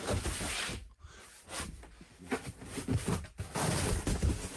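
Upholstered seat cushions being shifted and dropped onto pulled-out wooden bed slats, making up a double bed. Rustling and scuffing with scattered knocks and thumps, the loudest near the end.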